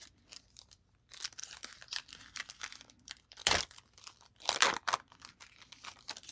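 A foil wrapper of a 2020 Panini Prizm football card pack being torn open and crinkled by hand. Dense crinkling starts about a second in, with two louder sharp rips in the middle.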